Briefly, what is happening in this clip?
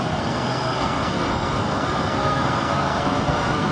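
BMW S1000XR's inline-four engine running steadily while the motorcycle is ridden, with a whine whose pitch creeps slightly upward.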